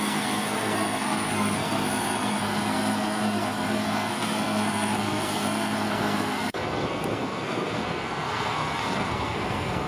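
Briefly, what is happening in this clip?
Tractor engines running steadily at working revs, driving trailed forage harvesters that chop grass and blow it into silage trailers. The first outfit, a Ford tractor with a red harvester, runs with a thin high whine over the engine.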